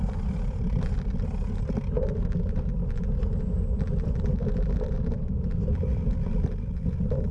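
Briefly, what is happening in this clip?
Cyclocross bike being ridden in a race: a loud, steady low rumble of wind buffeting and rolling noise on the rider's camera microphone, with a few faint clicks and rattles.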